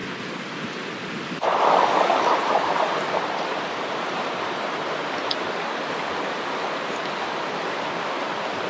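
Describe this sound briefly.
Flood-swollen river rushing steadily.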